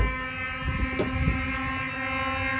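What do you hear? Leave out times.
Simplex fire alarm horns sounding steadily without a break during a system test.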